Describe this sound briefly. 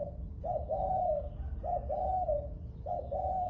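Spotted dove cooing.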